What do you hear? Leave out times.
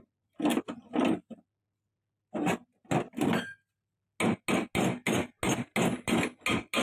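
Hammer tapping metal on a tractor's hydraulic lift-lever shaft to seat its lock.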